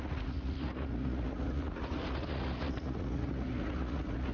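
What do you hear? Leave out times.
Heavy wind rushing over the microphone and the steady drone of a Haojue NK150 motorcycle's engine held at about 100–115 km/h.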